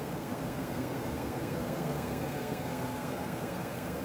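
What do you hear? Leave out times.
Inside a moving city bus: a steady rumble of engine and road noise.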